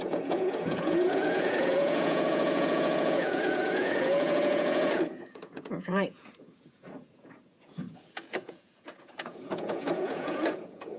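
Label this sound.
sewing machine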